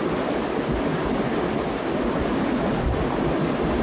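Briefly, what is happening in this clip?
A river running over rocks, making a steady rushing sound.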